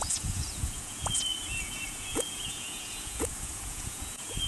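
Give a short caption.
Animal and bird calls: warbling chirps and several sharp falling whistles over a low rumble.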